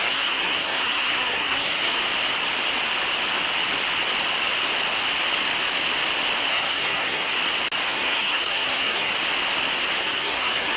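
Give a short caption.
Steady rushing of river water, an even hiss with no separate splashes or other events.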